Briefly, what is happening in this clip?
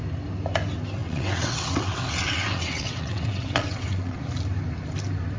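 A spatula stirring and scraping a thick, wet chicken keema mixture in a handi, with scattered sharp clicks and taps of the spatula against the pot. A steady low hum runs underneath.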